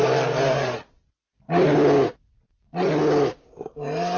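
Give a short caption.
Deep animal roars, four in a row with short silent gaps between them.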